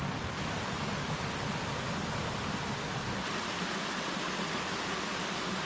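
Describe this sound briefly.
Small woodland waterfall, water cascading over rocks into a burn.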